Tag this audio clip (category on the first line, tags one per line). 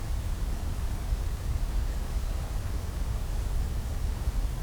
Soundscapes > Nature
nature
field-recording
alice-holt-forest
phenological-recording
meadow
natural-soundscape
soundscape
raspberry-pi